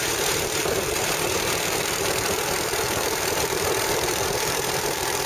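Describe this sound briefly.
Small motorbike engines running steadily at riding speed, with rushing wind and road noise on the microphone of the moving bike.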